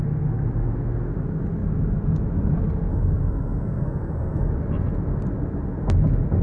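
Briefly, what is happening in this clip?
Steady low rumble of a car heard from inside the cabin, engine and road noise with no speech.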